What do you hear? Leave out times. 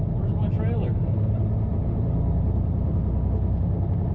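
Semi truck's diesel engine running steadily as the tractor rolls slowly along, heard from inside the cab, with short pitched, voice-like sounds coming and going over it.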